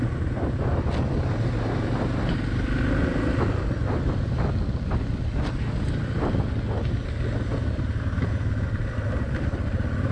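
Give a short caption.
Suzuki DR650's single-cylinder four-stroke engine running steadily as the bike rides a dirt track.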